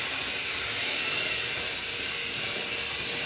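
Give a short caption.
Traxster II tracked robot's electric drive motors and rubber tracks running on a hard floor, a steady whirring hiss.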